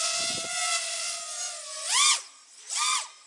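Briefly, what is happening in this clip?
Small quadcopter's Emax RS2205 2600kv brushless motors spinning DAL T4045 bullnose tri-blade props. They give a steady whine while hovering.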